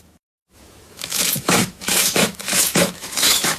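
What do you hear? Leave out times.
Hands pressing, poking and stretching thick white slime, making a rapid run of small crackles and squelchy pops.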